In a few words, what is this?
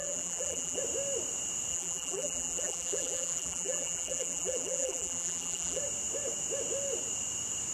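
owl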